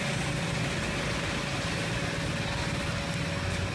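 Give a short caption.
Steady low mechanical rumble with a constant faint hum over it, like engine noise in the background.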